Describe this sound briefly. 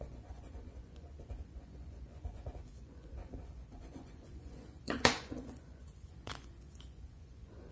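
Blending pen rubbing over watercolour paper, a faint scratching.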